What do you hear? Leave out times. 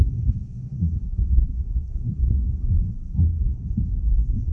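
Wind buffeting the microphone on an open boat deck.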